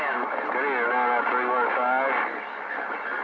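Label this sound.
radio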